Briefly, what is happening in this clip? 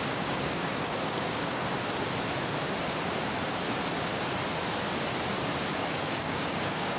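Steady background hiss with a continuous high-pitched whine that holds one pitch throughout.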